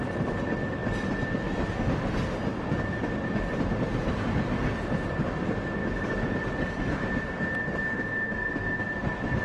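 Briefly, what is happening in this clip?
Railroad cars rolling through a sharp curve, the wheels rumbling and clattering on the rails with a steady high-pitched flange squeal.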